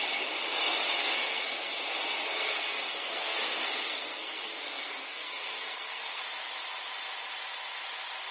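Container wagons of a freight train passing at speed: a loud rumble of wheels on rail that swells and fades several times, dying down about three and a half seconds in as the last wagons go by. After that comes a steady, quieter sound, the diesel idle of a standing KiHa 40 series railcar.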